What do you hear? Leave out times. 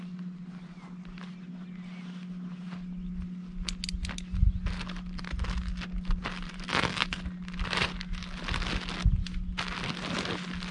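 Plastic sack of garden soil crinkling and rustling as it is handled and emptied onto the ground.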